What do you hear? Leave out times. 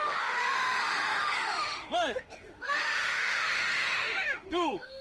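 A group of young children shouting together in chorus.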